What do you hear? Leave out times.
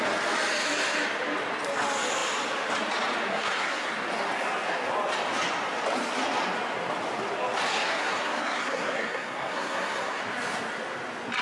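Ice rink ambience in a large echoing arena: indistinct spectators' and players' voices, with a few sharp knocks.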